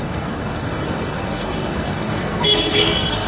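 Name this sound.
vehicle horn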